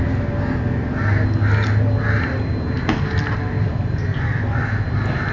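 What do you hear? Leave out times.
Crows cawing over and over in the background.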